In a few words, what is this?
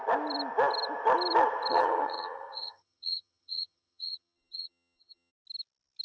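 cricket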